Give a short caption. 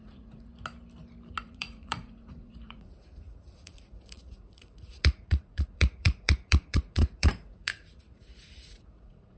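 Metal spoon clinking and scraping against a drinking glass while yogurt, oats and cocoa are stirred.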